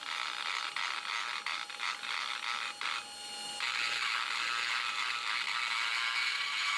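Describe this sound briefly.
Handheld rotary tool with a small grinding bit working the inside of a metal knife handle's knuckle guard: a steady motor whine under a dense, gritty grinding of the bit on the metal, broken by several short pauses.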